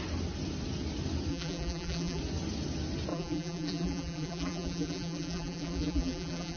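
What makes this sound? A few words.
frying steak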